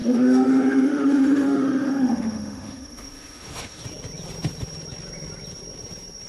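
A forest elephant trumpets once, a single pitched call lasting about two and a half seconds. A steady high insect drone runs behind it.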